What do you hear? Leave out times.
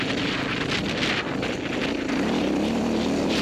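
Dirt bike engine running under throttle on a dirt trail, with heavy wind noise on the microphone.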